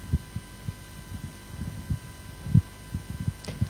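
Handheld microphone handling noise: a string of irregular low thumps and bumps as the microphone is picked up and brought into position, the loudest at the very start, over a faint steady electrical hum in the sound system.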